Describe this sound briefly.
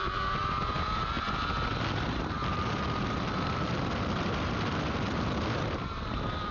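Yamaha R6 sport bike's inline-four engine at speed on track, its pitch rising and falling as the throttle is opened and closed through corners, with heavy wind rush on the microphone.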